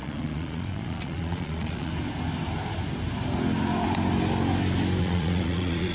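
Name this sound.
vehicle engine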